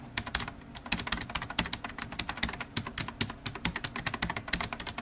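Fast typing on a computer keyboard: a quick, steady run of key clicks that stops abruptly at the end.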